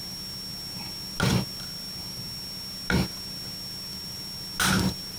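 Three sharp knocks of a knife, roughly a second and a half apart, as a grilled porterhouse steak is carved off the bone on a wooden cutting board; each knock dies away quickly.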